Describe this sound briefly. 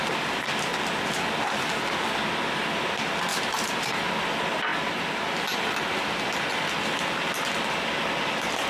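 Clear plastic toiletry pouch crinkling while small bottles and jars are pushed into it, with scattered light clicks and knocks of the containers, over a steady background hiss.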